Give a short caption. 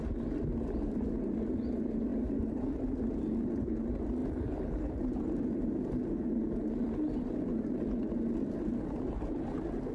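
Steady rush of wind on the microphone mixed with the rumble of bicycle tyres rolling along a boardwalk deck, a loud, even noise with no breaks.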